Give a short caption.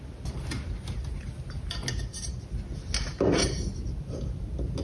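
Parts of a Creality Ender 3 V2 3D printer being handled and fitted together by hand during assembly.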